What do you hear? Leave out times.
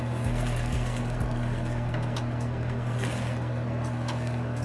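A steady low hum, with a few faint clicks scattered through it.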